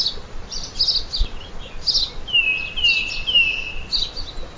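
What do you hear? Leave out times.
Small songbirds chirping and singing continuously: quick runs of short, high, downward-sliding notes, often three or four in a row, over a faint steady hum.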